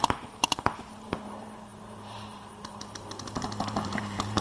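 Paintball markers firing in rapid strings of pops across the field. The shots thin to a few single pops about half a second in, then pick up again in quick strings from about three seconds in, over a low steady hum.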